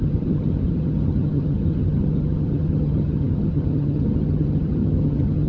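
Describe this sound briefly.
Jet airliner cabin noise on the approach to landing: the steady low rumble of engines and airflow heard from inside the cabin, with a faint steady hum above it.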